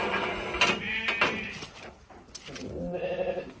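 Zwartbles lambs bleating: several calls, a short one a little after a second in and a longer one near the end.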